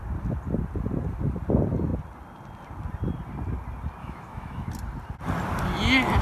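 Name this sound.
wind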